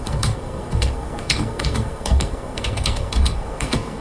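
Typing on a computer keyboard: a quiet run of irregular key clicks, several a second.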